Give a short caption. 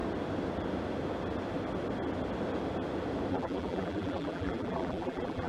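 Steady rushing outdoor background noise, even throughout, with no distinct events.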